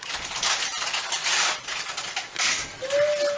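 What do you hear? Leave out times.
Thick blended smoothie pouring from a blender jar into a glass: an uneven wet splashing hiss.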